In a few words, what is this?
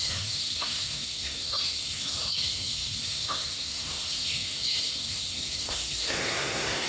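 footsteps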